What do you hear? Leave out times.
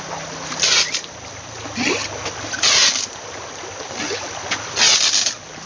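Bamboo squirt gun repeatedly refilled from a stream and fired.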